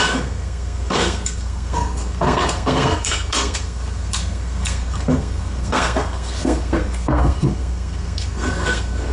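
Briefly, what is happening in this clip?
Irregular clinks and taps of plates and a serving tray as food is picked up and handled by hand.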